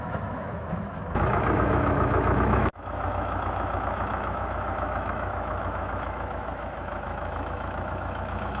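Belarus 510 tractor's diesel engine running; it gets louder about a second in, then breaks off abruptly about two and a half seconds in. After that it runs steadily with an even low throb while the front loader works.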